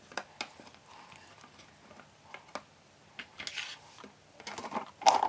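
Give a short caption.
Wet charcoal sourdough dough is handled in a clear plastic tub during a coil and fold, with scattered soft knocks and clicks of the tub.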